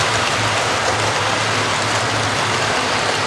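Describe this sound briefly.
Model Class 43 HST train running on the layout's track: a steady rushing of wheels on rail with a low motor hum, easing slightly in level.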